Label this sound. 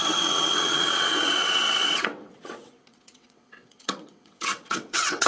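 cordless drill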